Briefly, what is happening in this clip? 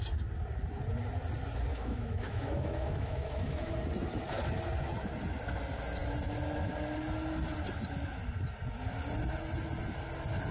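A machine's engine working under changing load, with a steady whine whose pitch sags and recovers over and over.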